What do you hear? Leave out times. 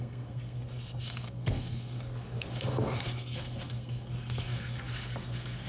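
A sheet of paper being folded into a paper airplane by hand on a tabletop: fingers rub and slide along the creases with soft scraping and rustling, and there are a few brief knocks. A steady low hum runs underneath.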